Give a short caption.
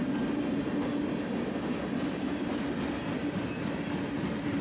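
Boxcars and tank cars of a manifest freight train rolling past, a loud, steady rumble of steel wheels on rail.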